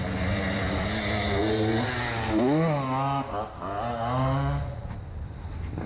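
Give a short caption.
KTM 125 SX single-cylinder two-stroke dirt bike engine being ridden hard, its revs rising and falling quickly and repeatedly with the throttle.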